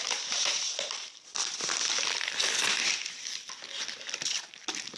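Padded bubble mailer crinkling and rustling as hands work it open and slide a cardboard box out, with a brief lull about one and a half seconds in.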